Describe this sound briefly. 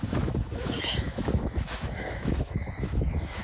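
Footsteps through snow-crusted dry grass.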